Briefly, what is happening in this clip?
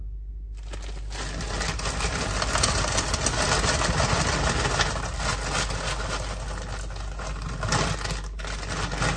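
Diced onion poured from a plastic bag into a pot, the pieces rattling in while the bag crinkles, with a single sharp knock just before it starts.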